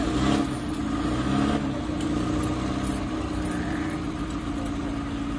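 An engine running steadily at idle, a continuous hum, with faint voices in the background.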